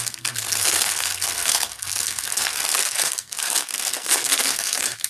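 Clear plastic packaging crinkling loudly as hands turn and squeeze a sleeve of bagged diamond-painting drills. The crackling is continuous, with a couple of short lulls.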